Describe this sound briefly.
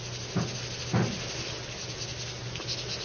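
Graphite pencil scratching softly on paper in short shading strokes, pressed hard to build dark tone.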